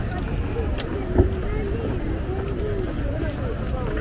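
Indistinct voices of passers-by talking over a low steady rumble of outdoor noise, with a single short thump about one and a half seconds in.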